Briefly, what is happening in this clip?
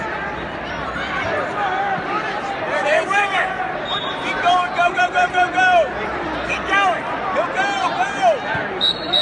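Arena crowd and coaches shouting and calling during a wrestling match, a steady babble of many voices in a large hall. Short high whistle blasts cut through a few times.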